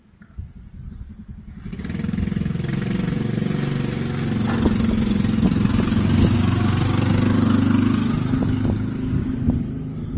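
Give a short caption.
A motor vehicle's engine passing by.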